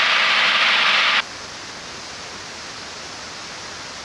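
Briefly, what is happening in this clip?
Steady rushing cabin noise of a single-engine light aircraft in cruise flight.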